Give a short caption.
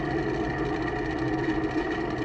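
Steady road and wind noise from a camera riding on a bicycle through light street traffic, with a constant hum at an unchanging pitch.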